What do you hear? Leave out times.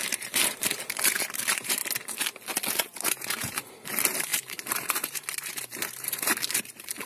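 Clear plastic packaging crinkling and tearing as it is opened by hand.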